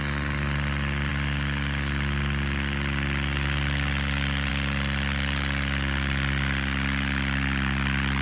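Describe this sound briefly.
Diesel tractor engine running hard at steady revs, pulling a disc harrow under heavy load.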